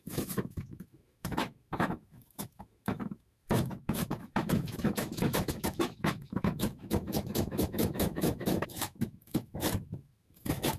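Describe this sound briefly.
Chef's knife chopping a red bell pepper on a cutting board.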